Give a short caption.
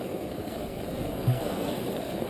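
Waves washing over jetty rocks with wind buffeting the microphone: a steady low rush of surf and wind.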